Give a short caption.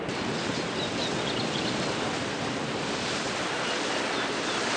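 Steady rushing water and wind noise on the microphone aboard a moving boat, with no engine tones standing out.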